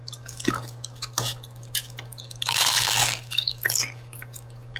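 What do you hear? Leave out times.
Handling and eating from a styrofoam takeout clamshell: scattered clicks and knocks of the foam box and a utensil, with chewing.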